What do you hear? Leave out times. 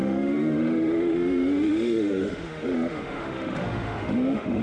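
Dirt bike engine revving up and down again and again as the throttle is opened and shut, with several climbs in pitch.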